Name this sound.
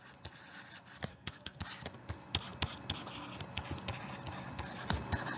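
handling noise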